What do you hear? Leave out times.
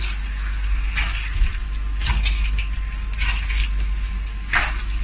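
Meat sizzling in a curry mixture in a frying pan, with a utensil scraping and tapping against the pan as the pieces are stirred and turned, in irregular short strokes.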